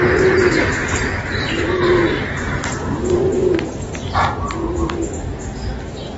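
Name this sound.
dove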